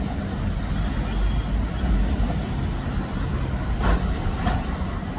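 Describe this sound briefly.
A mainline diesel locomotive running with a heavy low engine sound as it works a train of brake vans and wagons away over pointwork.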